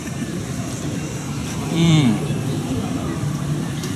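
Street traffic noise in the background, steady throughout, with a brief voice sound about two seconds in.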